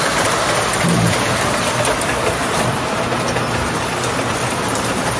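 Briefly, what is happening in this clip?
Lionel three-rail electric model train running on metal track, with a steady rushing clatter of its wheels on the rails and its motor running. A steady low hum lies under it, with a few brief clicks.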